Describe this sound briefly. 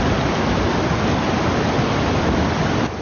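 Whitewater of a river rapid rushing in a steady roar, heard close to the water from a kayak's bow.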